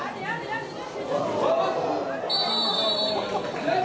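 Voices of players and onlookers call out and talk over each other. About halfway through, a referee's whistle sounds one long blast, held for more than a second.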